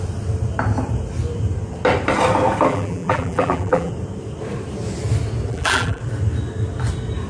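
Metal kitchenware knocking and clinking against a pan of boiling water, in a cluster of sharp knocks about one and a half to three and a half seconds in and one more near the end, over a steady low rumble.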